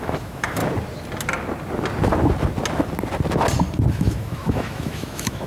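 Irregular clicks and knocks of handling at a lectern, with footsteps on the stage. The knocks are sparse at first and come thicker and louder from about one and a half seconds in.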